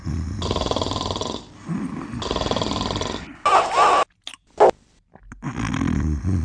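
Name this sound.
cat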